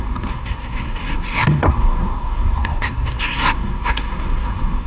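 Kiridashi knife, forged from a file, slicing through a piece of leather: a few short scratchy cuts, the loudest about one and a half seconds in.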